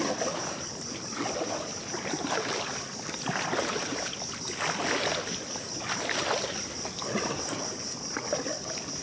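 Kayak paddle strokes: the double-bladed paddle dipping and pulling through calm river water about once a second, with splashes and drips, over a steady high-pitched tone.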